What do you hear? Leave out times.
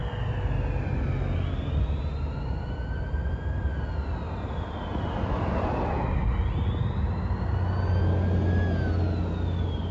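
Fire truck sirens wailing, rising and falling in pitch over and over above the noise of passing traffic.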